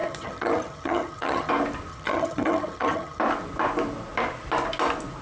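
A wooden spatula knocking and scraping against a non-stick frying pan while stirring cashews frying in ghee. The knocks come about three a second, each with a brief ring from the pan.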